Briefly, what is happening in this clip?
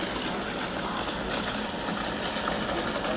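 Water running through a chemical dilution dispenser's hose into a plastic mop bucket, mixing floor stripper solution that foams up as it fills. A steady rushing with no break.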